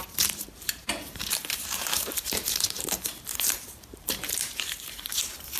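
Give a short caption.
Handlebar tape being peeled and unwound off drop bars.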